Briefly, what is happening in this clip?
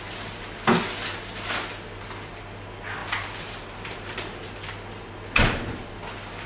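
Indesit fridge being used.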